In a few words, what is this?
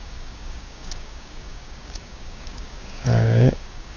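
keyboard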